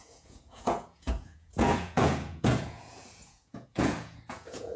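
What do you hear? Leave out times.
Irregular knocks and thunks of a sheet-metal replacement quarter panel being set against the vehicle body and clamped in place for a test fit.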